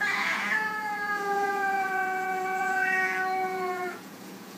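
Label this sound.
cat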